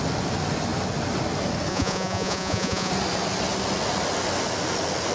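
Steady drone of a light aircraft's engine and propeller heard inside the cabin, with a faint low hum under an even rush of air noise.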